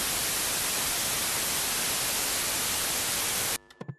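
Television static: a steady, loud hiss of white noise that cuts off suddenly near the end as the old tube TV switches off, followed by a couple of faint blips.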